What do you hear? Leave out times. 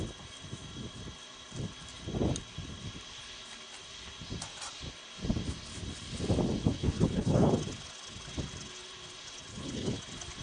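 Wind gusting over the microphone in irregular low rumbles, over a faint steady outdoor hiss.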